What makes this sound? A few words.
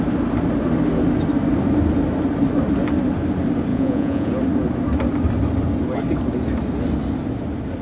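minibus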